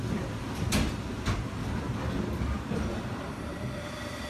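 Steam pumping beam engine at work, a steady low mechanical rumble. Two sharp metallic clanks from its valve gear come about a second in and again half a second later.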